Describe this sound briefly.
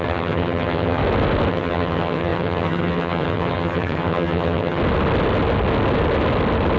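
Loud, steady wind noise on the microphone of a bicycle-borne camera on a fast downhill descent, unbroken throughout.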